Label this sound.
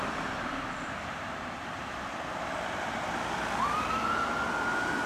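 siren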